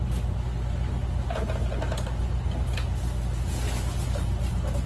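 Light, irregular clicks and taps of plastic toy kitchen pieces being handled, over a steady low hum.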